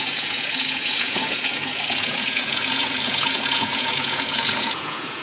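Kohler kitchen faucet running a steady stream of water into a stainless steel sink, splashing onto the drain strainer. The splashing gets quieter and duller about four and a half seconds in.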